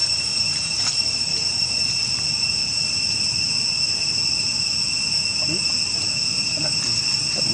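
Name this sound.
insect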